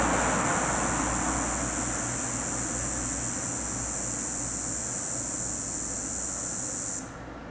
Rte d'Aix, Chindrieux, France - cigales dans les platanes
Dans la côte de Groisin quelques cigales se manifestent dans les platanes, au milieu de la circulation routière.